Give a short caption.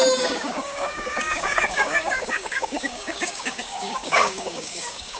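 A flock of hens and roosters clucking as they peck at scattered feed.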